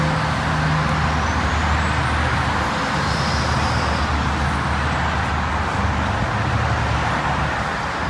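Road traffic: a motor vehicle's engine running with a steady low rumble over road noise, easing off a little near the end.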